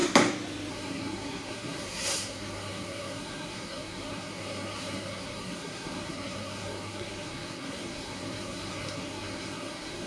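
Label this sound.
espresso machine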